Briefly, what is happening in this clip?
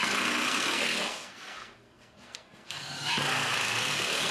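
Cordless screw gun driving screws through plywood subflooring into the framing below, one screw after another every 6 inches along the edge.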